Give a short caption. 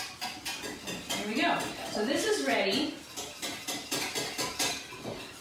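Kitchen utensils knocking and scraping against bowls and dishes, a scattered run of light clicks and clinks.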